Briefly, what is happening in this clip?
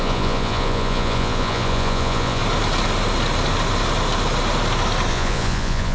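Case IH 2388 combine running steadily under harvest load.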